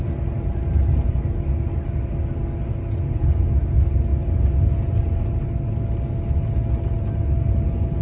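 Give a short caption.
Inside a coach's passenger cabin at highway speed: a deep, steady rumble of road and engine noise.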